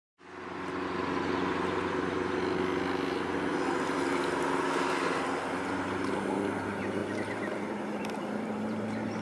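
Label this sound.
RC boat motor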